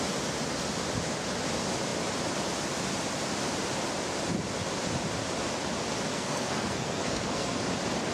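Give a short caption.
Hurricane wind blowing hard through trees with driving rain, buffeting the microphone. The noise is loud and steady.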